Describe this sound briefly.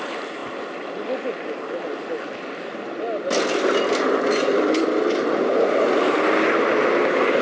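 Cars passing along a street: engine and tyre noise.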